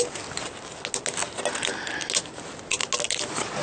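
Thin flexible metal stove pipe clicking, crinkling and scraping as it is pushed and twisted down over a wood stove's flue collar. The pipe's bent, uneven end won't seat. Irregular sharp taps and crackles come in clusters, with one brief metallic ring about halfway through.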